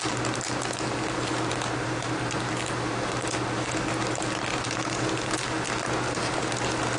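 Clear plastic bag of metallic foil confetti crinkling as fingers dig through it, in scattered light crackles and clicks, busiest near the start.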